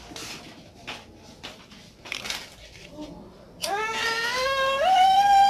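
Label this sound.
cry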